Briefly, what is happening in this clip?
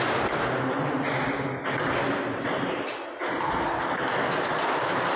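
Table tennis balls clicking, in irregular scattered taps off tables and bats from play in the hall, with indistinct voices now and then.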